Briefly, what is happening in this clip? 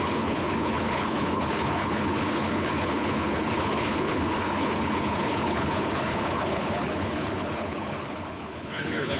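Claas Lexion 750 Terra-Trac combine with its 18-row corn head, running steadily under load while harvesting corn, heard from inside the cab. It is a loud, continuous machine drone with a steady whine on top.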